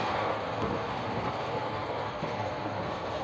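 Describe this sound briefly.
Passenger train running with steady wheel-and-rail noise.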